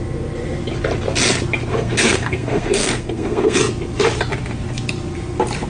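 A taster sipping red wine and slurping it, with about four short hissing slurps and quiet swishing between them as air is drawn through the wine in the mouth.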